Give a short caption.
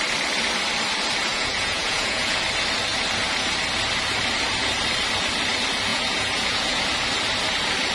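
Band sawmill running with its blade cutting lengthwise through a large teak block: a steady hiss of sawing with a high, even whine from the machine.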